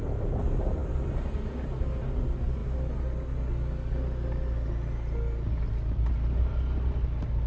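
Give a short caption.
Motorcycle engine running steadily while riding up a rough dirt track, under a loud continuous low rumble.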